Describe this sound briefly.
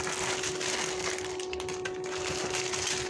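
A cardboard parcel being opened with a snap-off utility knife: scattered clicks and knocks as the blade and box are handled.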